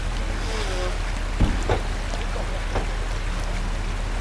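Off-road vehicles idling at a distance, a steady low engine rumble, with a few sharp knocks about one and a half and two seconds in and again near the end.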